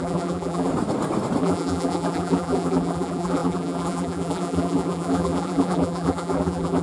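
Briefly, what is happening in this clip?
Steam-hauled train heard from an open window of the coach just behind a GWR tender steam locomotive: the engine's exhaust and the train's wheels running over the track make a steady, continuous clatter.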